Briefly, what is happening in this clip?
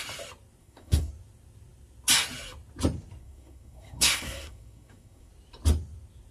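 Pneumatic pop-rivet gun cycling over and over.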